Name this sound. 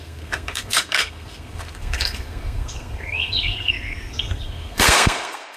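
rifle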